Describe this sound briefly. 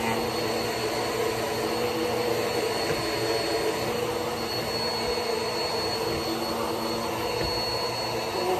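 Bagless upright vacuum cleaner running continuously, its motor hum and high whine steady as it is pushed over the floor.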